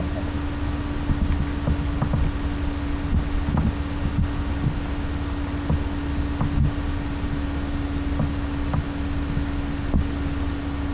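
A steady electrical hum and low rumble, with irregular soft clicks of a computer mouse and one louder knock near the end.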